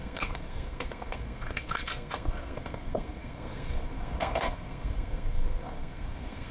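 Sharp clicks and taps of a hard clear plastic card case being handled and opened, coming in scattered small clusters, the loudest pair about four seconds in.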